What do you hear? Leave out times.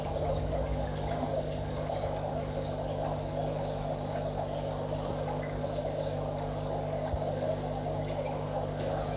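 Aquarium filter running: a steady trickle of moving water over a constant low hum.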